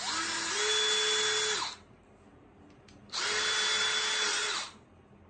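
DeWalt DCD778 18V brushless cordless hammer drill running free with an empty chuck, twice: the first run winds up to speed and runs down again, and the second starts about three seconds in and stops after about a second and a half. Each run is a steady motor whine.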